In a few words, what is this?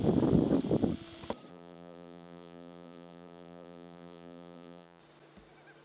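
water splash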